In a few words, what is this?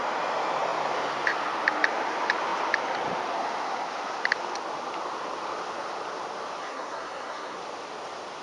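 traffic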